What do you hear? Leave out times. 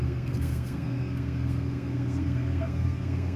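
Steady low hum of an idling motor-vehicle engine.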